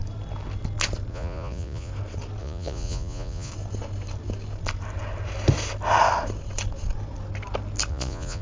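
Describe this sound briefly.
Close-miked chewing of a mouthful of chowmein noodles.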